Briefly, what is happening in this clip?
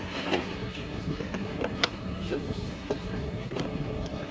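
Wind buffeting the microphone on a small boat on the water, a continuous rumbling hiss.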